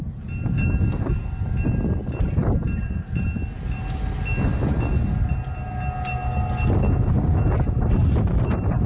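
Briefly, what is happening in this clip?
Diesel road-switcher locomotive running as it rolls slowly past close by, a steady low rumble, with a steady high whining tone over it for most of the time.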